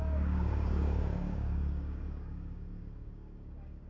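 Motor vehicle engine running with a low hum, loudest about a second in and then fading away.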